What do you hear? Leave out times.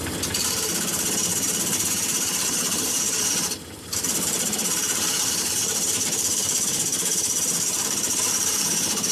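Wood lathe spinning a large wooden blank while a gouge cuts into it, a loud steady rough cutting noise as the blank is turned down and shavings fly off.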